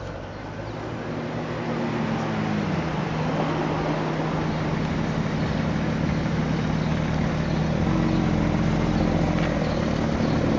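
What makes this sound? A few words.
car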